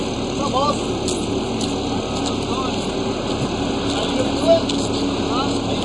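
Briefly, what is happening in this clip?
Engine of an Ingersoll Rand double-drum asphalt roller running with a steady low hum as it compacts fresh asphalt. Brief high chirps sit over it.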